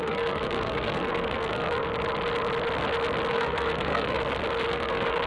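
Wind rushing over the microphone of a camera on a bicycle descending at speed: loud, steady and unbroken, with a steady hum running under it.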